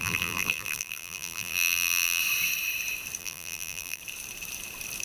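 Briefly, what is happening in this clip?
Scuba diver breathing through a regulator underwater.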